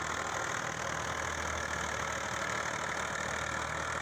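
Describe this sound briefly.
Al-Ghazi tractor's diesel engine running steadily, driving a wheat thresher, with the thresher's steady whirring rush over the engine hum.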